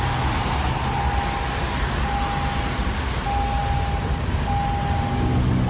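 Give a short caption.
Amtrak GE Genesis P42DC diesel locomotive drawing its passenger train slowly into the station, engine running under a steady wash of rolling noise.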